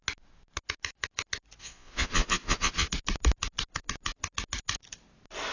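Hobby nippers snipping plastic model-kit parts off a sprue in a rapid run of sharp clicks, about six or seven a second, loudest in the middle. Near the end, a short rustle of loose plastic parts being pushed across the desk by hand.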